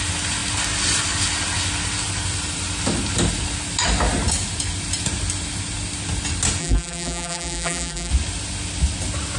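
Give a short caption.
Grated potato galette sizzling steadily in olive oil in a frying pan, with scattered clinks and knocks of utensils against the pan and counter.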